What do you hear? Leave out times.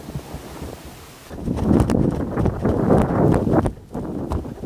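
Paintball pistol fire: single sharp cracks.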